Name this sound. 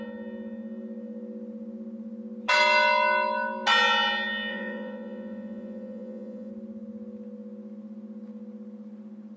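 bell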